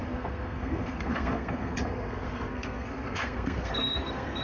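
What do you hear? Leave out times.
Inside a Hong Kong double-decker tram standing at a stop: a steady low hum and rumble.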